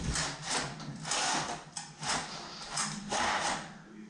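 A newly hung window blind being handled at its headrail, with its pull cord drawn through: a quick series of scraping rustles, about two or three a second.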